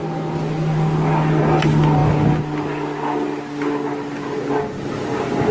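An iron striking a golf ball once, about one and a half seconds in: a single sharp click. Under it is the steady hum of an engine, which stops about four and a half seconds in.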